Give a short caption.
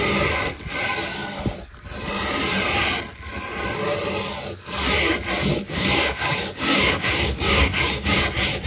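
Steel wire brush scrubbing rust off a grass-shear blade that lies on a wooden table, in back-and-forth strokes.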